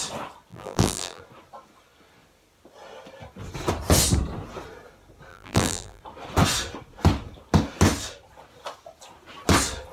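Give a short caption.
Punches landing on a freestanding punching bag: a string of sharp thuds, some in quick succession.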